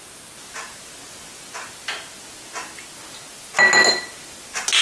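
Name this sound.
citrus juicer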